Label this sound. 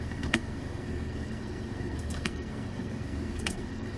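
keyboard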